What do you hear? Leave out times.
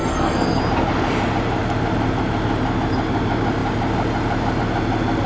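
Heavy fire trucks' diesel engines running as the trucks drive past at close range.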